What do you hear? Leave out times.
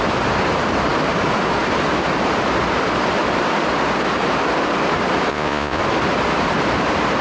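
Mountain river flowing, a steady even rushing of water.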